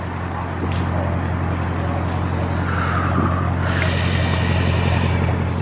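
Audi RS7's twin-turbo V8 idling at the tailpipes with a low, steady note, a little louder from about a second in.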